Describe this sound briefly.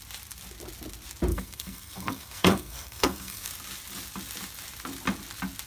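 Fried rice with sliced sausage, onion and green pepper sizzling in a frying pan as a wooden spatula stirs and scrapes through it, with scattered sharp taps and knocks of the spatula against the pan.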